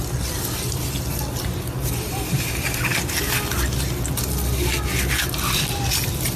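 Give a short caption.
Hands squishing and kneading slime loaded with chunky hexagonal glitter: an irregular run of wet clicks, pops and squelches.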